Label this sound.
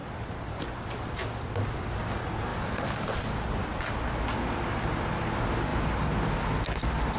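handling noise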